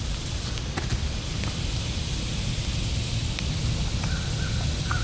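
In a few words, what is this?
ambience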